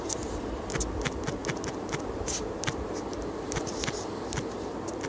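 Typing on a smartphone's on-screen keyboard: a run of light, irregular clicks over a faint steady hiss.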